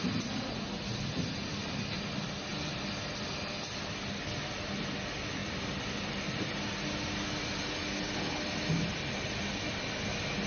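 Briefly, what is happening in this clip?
Six-sided CNC boring machine running: a steady mechanical hum with scattered sharp clicks from the drilling heads at work.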